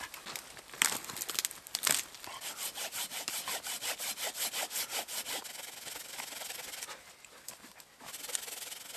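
Folding hand saw cutting through a spruce log in even back-and-forth strokes, about three a second at its steadiest, with a short pause partway through. A few sharp clicks come right at the start.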